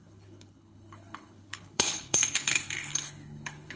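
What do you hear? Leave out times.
Handling of a blender jar and its plastic lid.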